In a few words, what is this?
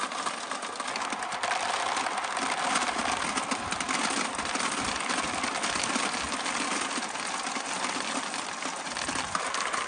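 marbles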